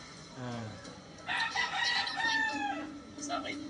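A rooster crowing once: a long, loud call starting about one and a half seconds in, held, then falling off at the end.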